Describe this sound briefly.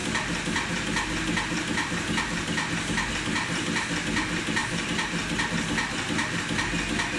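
Automatic blower wheel assembly machine running with a steady hiss.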